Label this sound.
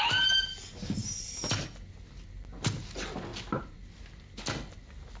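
stabbing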